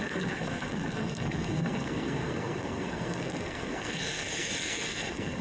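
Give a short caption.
Underwater sound of a scuba diver breathing.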